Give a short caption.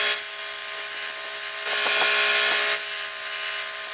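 Small vertical belt sander running with a steady motor hum while the steel nail file of a multitool is ground against the belt, shaping it into an awl. The grinding hiss stops and starts as the steel is pressed on and lifted off in repeated passes, with several short pauses.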